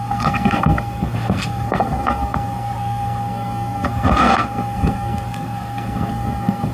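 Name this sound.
handling noise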